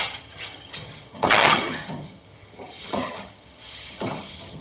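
Irregular handling noises on a tabletop: a cloth rustling and wiping across the surface, with one sharper knock about one and a half seconds in.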